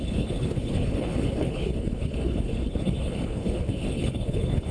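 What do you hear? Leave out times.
Steady wind rush from the airflow over the microphone of a camera mounted on a hang glider in flight. Faint, rapid high-pitched beeping comes and goes in short runs over it, the climb tone of a hang-gliding variometer in a thermal.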